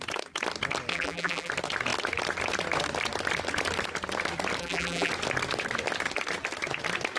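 Crowd applauding, many hands clapping at once, swelling sharply at the start and continuing steadily.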